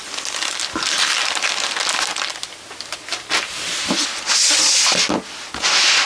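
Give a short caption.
Clear plastic zip-top bags holding paper templates crinkling as they are handled and moved about on a cutting mat.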